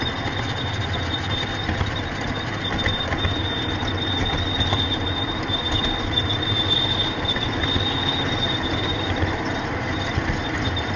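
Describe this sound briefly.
Ride-on miniature railway train running along its track: a steady low rumble and rattle of the wheels and cars.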